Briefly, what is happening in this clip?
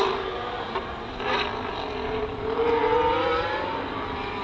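Formula 1 cars' 1.6-litre turbocharged V6 hybrid engines on track, their pitch climbing and falling in steps as they shift gears through the corners.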